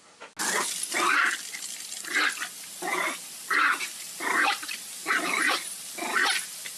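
A dog barking and growling in a string of short outbursts, about one a second, starting about half a second in.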